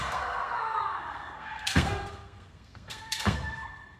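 Kendo sparring: kiai shouts, one long cry falling in pitch and later a held higher cry, with sharp bamboo shinai strikes and stamping footwork on the wooden floor about two, three and three and a half seconds in.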